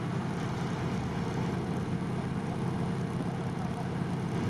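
Short-wheelbase Nissan Patrol Y61 engine idling steadily while the truck sits in deep water, exhaust at the water's surface.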